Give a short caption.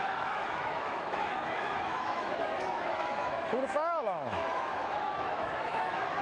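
Basketball bouncing on a hardwood gym floor under the steady chatter and calls of a gym crowd, with sneakers squeaking sharply a few times.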